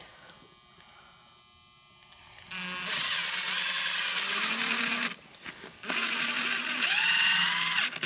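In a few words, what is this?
impact driver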